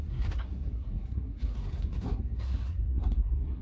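Steel exit door with a push bar swinging shut on its overhead closer: faint creaks and a few light mechanical clicks over a steady low rumble.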